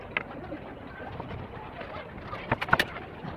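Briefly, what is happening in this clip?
Wooden battens knocking and clattering on a concrete floor as they are handled and set down: a few single knocks.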